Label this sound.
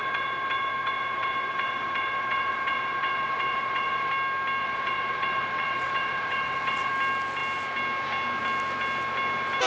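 crossing bell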